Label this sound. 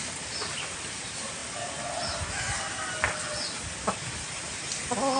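chicken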